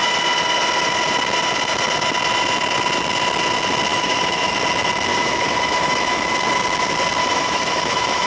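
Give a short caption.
Steady aircraft cabin noise: an engine drone with a steady high whine.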